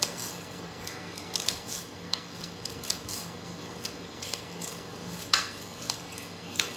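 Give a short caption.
Thin plastic bottle crinkling and clicking in the hands as decorative tape is wrapped around it and pressed down, in irregular small crackles over a steady low hum.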